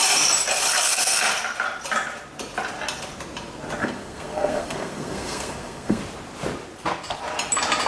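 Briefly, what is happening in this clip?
Hand-operated chain hoist being worked.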